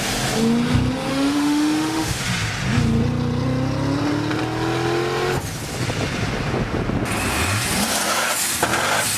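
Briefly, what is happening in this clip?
Highly tuned Corvette Z06 V8, billed as 2000 hp, accelerating hard in several separate clips: the engine pitch climbs, drops sharply at gear changes and climbs again.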